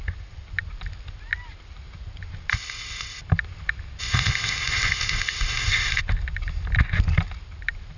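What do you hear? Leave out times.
Skis swishing through deep powder snow, heard on a pole-held camera as a steady low rumble with a hiss that swells and fades with each turn. Sharp knocks from the pole and camera mount come now and then.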